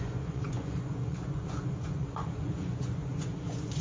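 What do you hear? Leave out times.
A sand casting mold being broken open just after an aluminium pour: the wooden flask is lifted away and the hot, steaming sand crumbles. Scattered crackles and sharp clicks come over a steady low rumble.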